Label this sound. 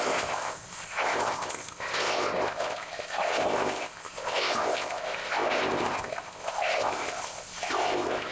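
wading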